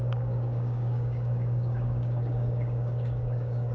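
Aquarium filtration running: a steady low hum with faint trickling water and a few soft drips, from the tank's two Fluval FX6 canister filters and AquaClear 110 hang-on-back filter.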